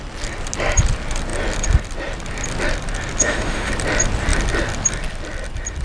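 Wind rumbling on a bicycle-mounted camera's microphone as the bike is ridden, with a soft sound and a faint high click repeating evenly a little more than once a second.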